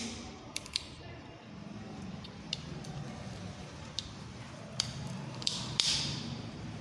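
Small screwdriver prying open the plastic case of a fridge compressor's overload protector: about ten scattered sharp clicks and snaps as the catches give. The loudest comes right at the start and another strong one about five and a half seconds in, over a low steady hum.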